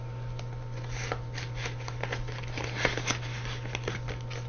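Paper banknotes rustling and crinkling, with short crisp ticks, as they are handled and slid into a clear plastic pocket of a ring binder.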